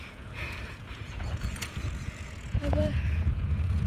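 Wind buffeting a handheld phone's microphone while riding a bicycle: a low rumble that grows louder about three seconds in.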